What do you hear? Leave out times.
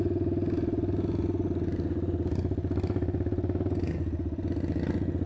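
Sport quad's engine running as it is ridden along a dirt trail.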